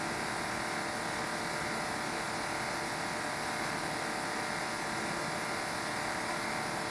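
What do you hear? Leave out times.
Pot lid polishing machine running: electric motors driving the buffing wheel and the lid's spinning chuck, a steady mechanical hum with several steady tones.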